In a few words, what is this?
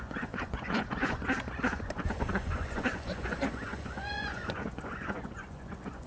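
geese and ducks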